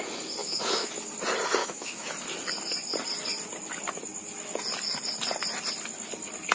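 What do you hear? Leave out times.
Close-up eating sounds from rice eaten by hand: wet chewing and lip smacks, with small clicks and rustles of fingers in a styrofoam box. Behind them, insects chirp without a break.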